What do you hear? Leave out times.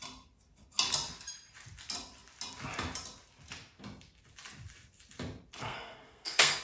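Pliers snipping the looped ends off a light fixture's stranded wire leads, with scattered clicks and rustles from handling the fixture base.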